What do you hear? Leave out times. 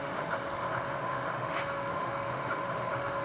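Bridgeport EZ-Trak CNC knee mill's spindle running at a steady speed: an even machine hum with a steady whine.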